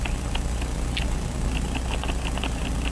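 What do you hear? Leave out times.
Light, irregular clicks and taps of steel tweezers against a pocket watch movement and its metal holder as the pallet fork is set in place, over a steady low hum.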